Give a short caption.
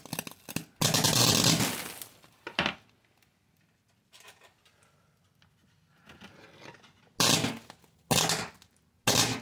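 Electric arc sparking and burning across a charred computer motherboard, in repeated loud bursts.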